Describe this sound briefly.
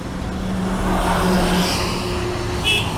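Yamaha FZ's single-cylinder engine running steadily under wind and road noise while riding on a wet road.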